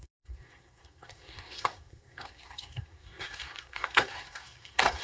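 Footsteps crunching on loose dry gravel and rock with rustling, irregular and fairly faint, loudest about three and a half and four and a half seconds in.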